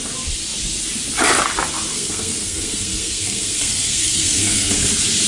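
Outdoor alley ambience: a steady high hiss that grows a little louder toward the end, with one short loud scrape about a second in, followed by a couple of faint knocks.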